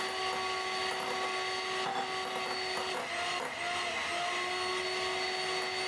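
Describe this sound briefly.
Electric hand mixer beating egg whites to stiff peaks in a glass bowl, its motor whining steadily.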